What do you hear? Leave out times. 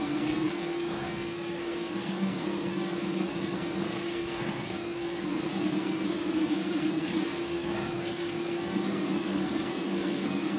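CyberTec UltraTurn UT250 CNC lathe taking cuts under flood coolant.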